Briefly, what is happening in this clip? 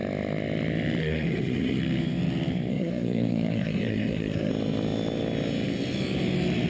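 Small motorcycle engine heard from the bike carrying the camera, its pitch climbing under acceleration and falling back off the throttle, over and over.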